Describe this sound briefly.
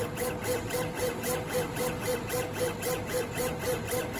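CNC laser cutting machine working acrylic.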